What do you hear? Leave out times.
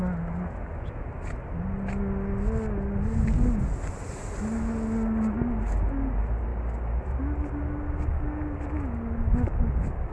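A low voice humming a slow tune in short held notes that step up and down in pitch, over a steady low rumble like wind on the microphone.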